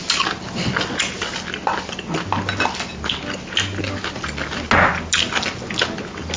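A spoon scraping and clinking against a glass bowl while the last noodles are gathered up, in scattered short clicks with one louder knock about four and a half seconds in.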